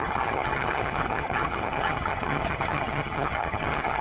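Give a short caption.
Continuous rumbling, rattling handling noise from an action camera strapped to a walking Siberian husky: the mount jostling and scraping with each movement, mixed with wind on the microphone.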